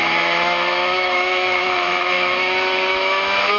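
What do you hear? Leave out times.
Minimoto's small two-stroke engine at high revs, heard on board at racing speed. Its pitch drops several times as the rider backs off for corners and climbs again on the straights.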